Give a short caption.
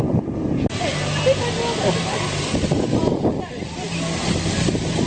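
Outdoor chatter of passers-by with wind on the microphone.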